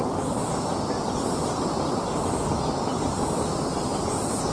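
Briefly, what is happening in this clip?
Steady low background rumble.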